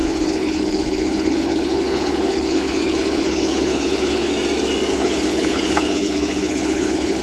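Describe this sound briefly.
Traxxas TRX-4 Defender scale RC crawler's electric motor and gearbox whining steadily at crawling speed.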